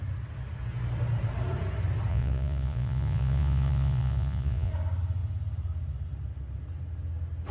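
A low rumble that swells to its loudest about halfway through and then eases off, with a sharp click near the end.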